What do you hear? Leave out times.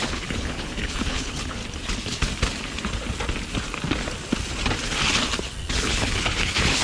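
Downhill mountain bike rattling over a rough, rocky singletrack descent: a rapid, irregular clatter of tyres, chain and frame hitting rocks and roots, over a heavy rumble of wind on the riding camera's microphone.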